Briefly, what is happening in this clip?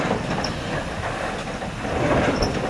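BR Standard Class 4MT 2-6-0 steam locomotive running slowly tender-first past at close range, its wheels and motion rumbling on the rails.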